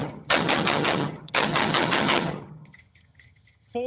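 Rifle fired in fast strings of shots during a timed drill, echoing in an indoor range; the firing stops about two and a half seconds in. A short voice follows near the end.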